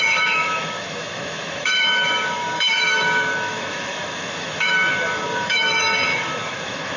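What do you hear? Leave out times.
Steam locomotive bell ringing from a swinging clapper.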